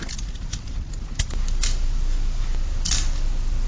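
LEGO Technic plastic parts clicking as pieces are handled and pressed together, a few scattered clicks with the sharpest about three seconds in, over a low handling rumble.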